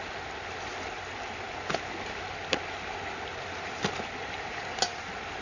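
Steady rush of river water flowing over rocks, with about five short sharp clicks scattered through it.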